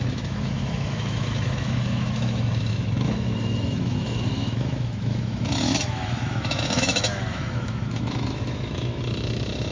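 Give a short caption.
Small quad ATV engines running steadily as the quads circle, with a brief, louder rush of noise late on.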